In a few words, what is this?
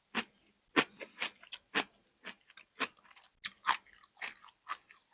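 chewing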